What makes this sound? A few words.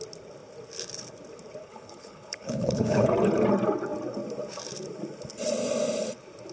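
scuba regulator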